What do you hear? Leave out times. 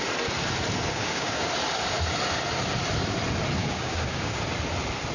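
Heavy rain pouring down onto tent canopies and a paved street, a loud, steady wash of noise, with water running off the canopy edges.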